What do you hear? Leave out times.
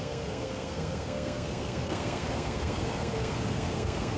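Steady rush of a mountain river and waterfall, gradually growing louder.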